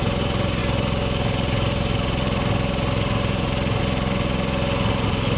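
Small engine driving a long-shaft water pump, running steadily at a constant speed with an even hum, pumping water out of the pond.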